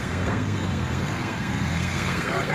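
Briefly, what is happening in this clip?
Street traffic with vehicle engines running and a vehicle horn honking.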